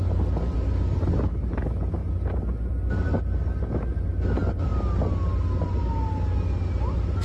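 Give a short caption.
Commuter-rail diesel locomotive, an EMD F40PH, running with a loud, steady low drone as its train moves through the station. Over it a siren wails slowly up and down.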